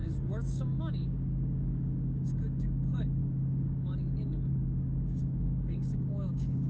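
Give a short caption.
Steady low drone of a car's engine and road noise inside the cabin while driving, with a man talking over it.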